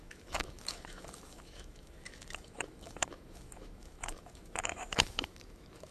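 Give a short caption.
A person chewing and biting food close to the microphone.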